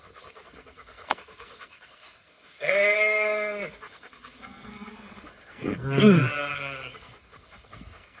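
Zwartbles sheep bleating: two bleats, one about two and a half seconds in lasting about a second, and a louder one with a wavering pitch about six seconds in.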